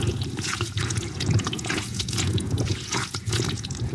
Stirring Mud in Bucket by Hand - Foley
Moving my hand around in the mud
bucket, Five, gallon, mud